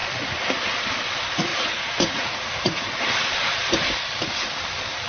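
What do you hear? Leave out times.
Small fish frying in oil in a metal kadhai, with a steady sizzle, while a metal spatula stirs them, scraping and knocking against the pan with scattered sharp clicks.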